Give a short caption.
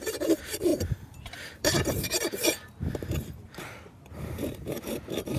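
Farrier's rasp scraping in bursts of quick back-and-forth strokes, with short pauses between bursts.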